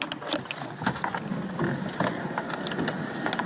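Irregular light clicks and rattles of handling inside a car, the sharpest about half a second in.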